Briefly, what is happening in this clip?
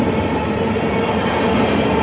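Cars of a long CN freight train rolling past, with steady metallic wheel squeal over the rolling noise.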